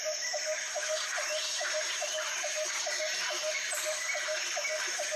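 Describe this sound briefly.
Insects and birds calling together: a steady high insect drone runs throughout, over short chirps and brief upward-sweeping bird calls.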